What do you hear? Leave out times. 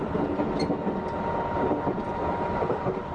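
JR West 223 series electric multiple unit motor car (KuMoHa 223) running along the line: a steady rumble of wheels on rail with scattered sharp rail-joint clicks. Faint steady motor whines come and go, from the VVVF inverter-driven traction motors.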